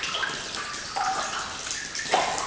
Montagnole, France - Quiet atmosphere into the underground mine
Into an underground cement mine, drops are falling into a large lake. It makes a quiet and pleasant sound, with a few reverb as it's a quite big room.
6 June